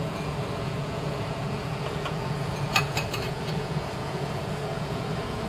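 A steady mechanical hum runs throughout, and about two and a half seconds in come four quick sharp clinks of serving utensils or crockery.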